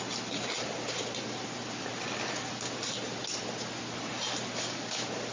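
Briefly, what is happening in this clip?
Scissors snipping through cardboard: a dozen or so short, faint snips at irregular intervals as a small rectangle is cut out.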